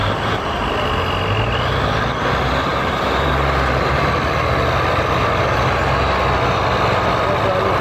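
Two tractor diesel engines running hard together, a red tractor in front of a Ford 3610 three-cylinder diesel, straining to pull a sugarcane-loaded trolley out of mud. The engine sound is loud and steady, and black exhaust smoke shows both are under heavy load.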